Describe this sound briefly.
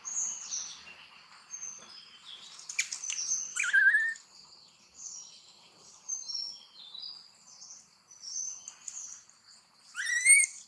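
Birds chirping, many short high calls scattered throughout.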